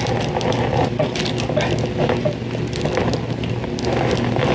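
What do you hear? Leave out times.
Bangle bracelets jangling and clinking in irregular small clicks, mixed with the handling of a hair straightener.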